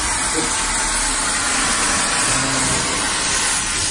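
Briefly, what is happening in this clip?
Oxy-fuel gas torch flame hissing steadily as it heats metal.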